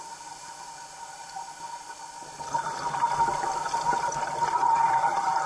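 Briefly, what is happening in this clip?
Scuba diver breathing through a regulator underwater.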